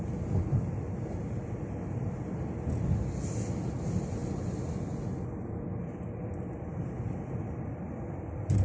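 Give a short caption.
Steady road noise heard inside a moving car's cabin: a continuous low rumble of tyres and engine at highway speed.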